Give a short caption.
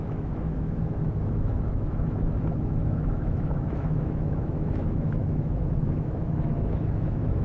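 Steady low drone of a distant motorboat engine over the water, with wind on the microphone.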